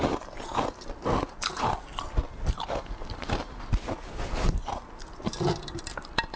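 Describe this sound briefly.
A person biting and chewing a large block of white ice: many crisp crunches and scrapes in quick, irregular succession as mouthfuls are broken off.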